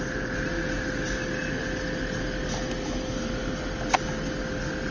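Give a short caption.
Steady drone of a fire engine's motor and pump running with a constant hum, over the rush of a burning vehicle.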